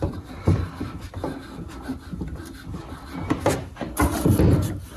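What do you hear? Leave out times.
Hand-adjusting a thickness planer.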